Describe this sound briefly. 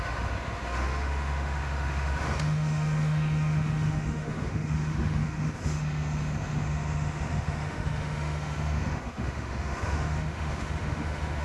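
Diesel engine of a 1999 Sterling LT8511 tandem-axle dump truck running while its hydraulic hoist raises the dump bed.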